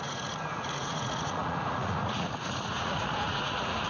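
Ski jumper's skis landing and sliding on the snow of the outrun, heard as a steady rushing, scraping hiss with a short knock about two and a half seconds in.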